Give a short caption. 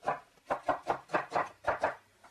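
Chef's knife dicing an onion on a wooden cutting board: quick knocks of the blade on the board in short runs, with brief pauses between them.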